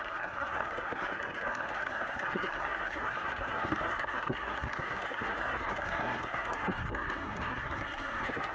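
Steady, muffled underwater noise picked up through a camera's waterproof housing: a constant hiss with low rumbles and scattered faint clicks.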